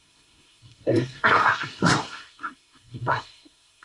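An animal's voice: about five short, quiet calls in quick succession.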